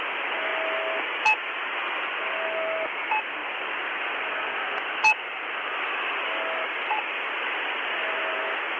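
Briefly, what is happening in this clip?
Shortwave 'New Pip' channel marker on 6218 kHz, received in USB on a Tecsun PL-330.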